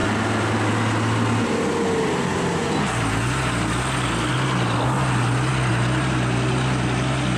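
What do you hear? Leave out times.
Heavy loaded lorries' diesel engines running steadily under load as the trucks work through a hairpin bend.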